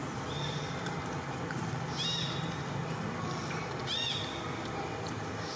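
An animal's short, high chirping calls, each rising and falling in pitch, a few of them about two seconds apart, over a low steady hum.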